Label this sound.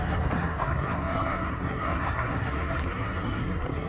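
jet engine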